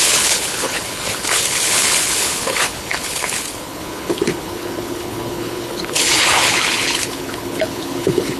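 Straw rustling and squelching in wet clay as cob is mixed by hand in a wheelbarrow, in several bursts with small clicks. About six seconds in, a bucket is poured into the barrow.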